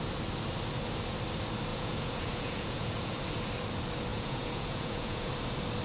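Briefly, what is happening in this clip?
Steady rushing noise of an E 94 electric locomotive's machine room under way, with a faint steady hum underneath.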